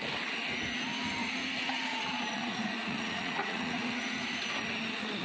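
Diesel concrete mixer machine running steadily: a continuous machine noise with a faint steady hum underneath.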